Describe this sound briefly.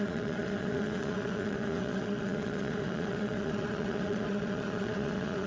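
Engine of a New Holland ride-on mower running steadily at working speed while it mows, a constant even drone with no changes in pitch.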